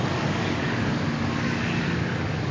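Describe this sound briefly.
Busy street traffic of motor scooters and cars passing: a steady low engine hum under an even wash of road noise.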